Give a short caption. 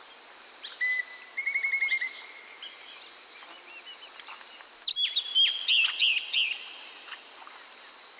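Woodland ambience: a steady, high insect drone with a faint pulse.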